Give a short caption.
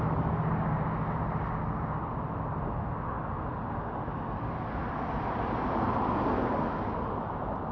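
Motor vehicle noise.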